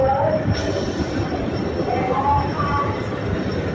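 Steady outdoor city background noise, with faint, brief high tones that come and go.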